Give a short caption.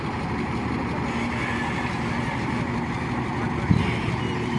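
Heavy tractor-trailer's diesel engine running at low speed as the rig reverses.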